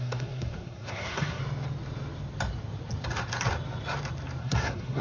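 A few faint clicks and light knocks as a twin-tub washer's electric motor on its metal bracket is handled and shifted on the plastic machine base, over a low steady hum.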